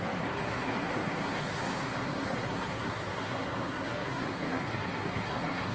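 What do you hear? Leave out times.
Volvo FH16 550 truck's 16-litre straight-six diesel idling steadily.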